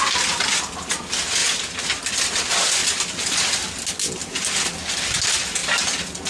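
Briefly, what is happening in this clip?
Dry twigs and branches snapping and rustling as they are broken by hand and fed to a wood fire crackling in a clay tandoor. The sharp cracks come irregularly.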